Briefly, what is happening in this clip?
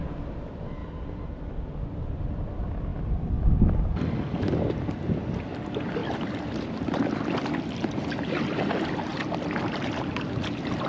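River water splashing and lapping around kayaks.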